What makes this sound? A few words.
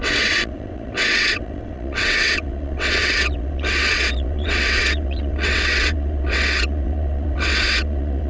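barn owl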